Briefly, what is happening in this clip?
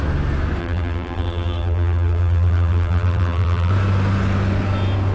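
Diesel engines of a line of farm tractors, John Deere and New Holland among them, running close by.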